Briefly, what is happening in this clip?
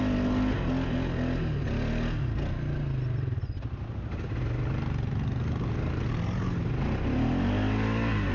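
CFMOTO 850 quad bike's engine running as it is ridden, the pitch rising and falling with the throttle.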